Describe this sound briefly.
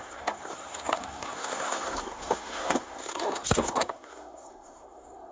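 Knocks, rustling and handling noise on a body-worn camera as an officer climbs into a Ford police SUV.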